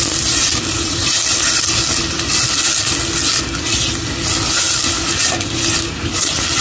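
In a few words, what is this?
frying food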